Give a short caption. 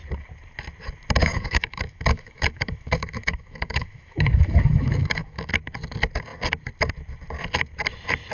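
A diver's breathing regulator heard underwater: a short hiss on each breath in.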